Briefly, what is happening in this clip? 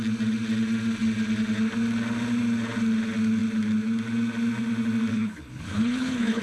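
A drone's electric motors and propellers running in flight with a steady, loud buzzing hum.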